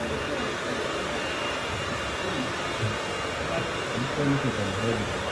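Hair dryer running steadily: an even rushing hiss with a faint high whine over it, and faint voices underneath.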